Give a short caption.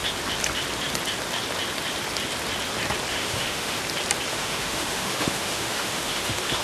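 Steady rain falling on a flooded rice paddy, an even hiss with scattered drop ticks.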